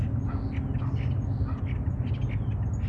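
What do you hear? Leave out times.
Common starlings singing: a varied string of short whistles, clicks and chatter.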